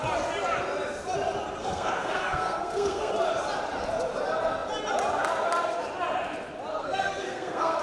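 Amateur boxing bout in a large hall: repeated thuds from the boxers' gloves and feet on the ring, over voices calling out from around the ring. A few sharper knocks stand out between about four and a half and five and a half seconds in.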